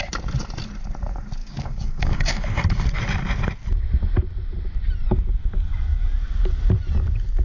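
Loud, rumbling wind and water noise around a small boat at sea, with scattered knocks and clicks. The sound changes abruptly about three and a half seconds in.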